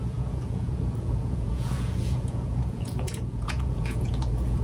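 Lip gloss being applied with a wand applicator, the lips smacking and pressing together in a series of small sticky clicks over the second half, over a steady low hum.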